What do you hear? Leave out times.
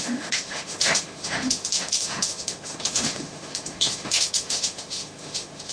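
A schnauzer and a puppy playing together.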